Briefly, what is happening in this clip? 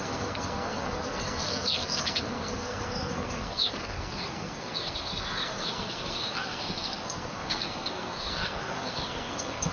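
Outdoor spring garden sound.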